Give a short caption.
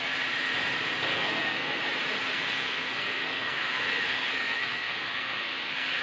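Industrial machinery running with a steady rushing drone, a low hum and a faint high whine.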